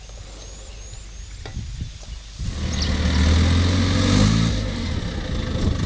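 Diesel engine of a wheel loader running, coming in loud about two and a half seconds in, with its pitch rising and falling as it revs.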